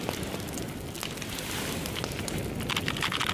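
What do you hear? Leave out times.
Jjajang sauce with onion and green onion simmering and sputtering in a cast-iron skillet over a small wood-fire stove, with scattered pops and crackles.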